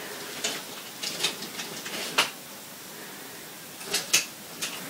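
Scattered faint clicks and light knocks of wooden toy train track and trains being handled. The sharpest is about two and a half seconds in, and a pair comes close together just after four seconds.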